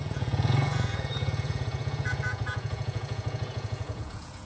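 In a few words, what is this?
motorcycle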